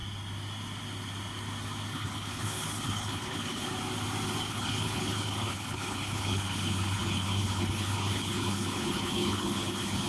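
Mitsubishi Fuso FN-series dump truck's diesel engine running steadily as the truck approaches, its drone growing gradually louder.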